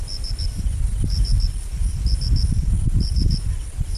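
An insect, cricket-like, chirping in quick high triplets about once a second, with a faint steady high insect hum behind it. A low rumble with a few soft knocks runs underneath and is the loudest part.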